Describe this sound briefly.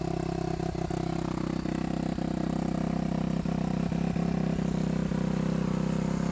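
Suzuki RM-Z250 four-stroke single-cylinder motocross engine with a Pro Circuit exhaust being kick-started. There are a couple of kicks.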